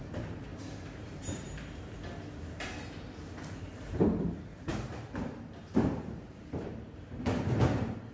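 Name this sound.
cabinet panel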